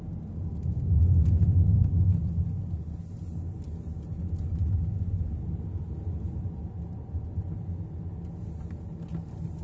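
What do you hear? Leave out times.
Car driving, heard from inside the cabin: a steady low rumble of engine and road noise.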